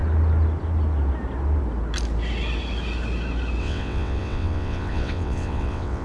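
Steady low wind rumble on the microphone. About two seconds in comes a click, then a steady whir from the feeder rod's spinning reel for about three and a half seconds as a hooked fish is wound in.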